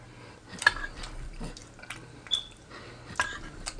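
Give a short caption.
Close-miked eating sounds: wet chewing clicks and a utensil scraping and clinking through rice and gravy on a plate. The sharp clicks come at irregular moments, a handful of times.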